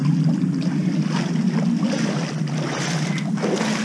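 Legs wading through knee-deep water, with irregular sloshing splashes, over a steady low hum.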